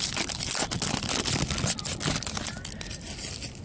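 Crimped foil wrapper of a Topps baseball card pack being torn open and crinkled by hand, a dense run of crackles that thins out over the last second or so as the cards are pulled free.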